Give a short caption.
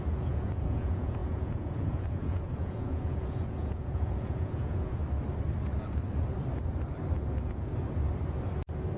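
Steady low rumble of a coach bus driving at speed, heard from inside the passenger cabin, with a faint steady hum.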